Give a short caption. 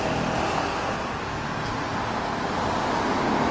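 Road traffic: vehicles passing one after another, each swelling and fading.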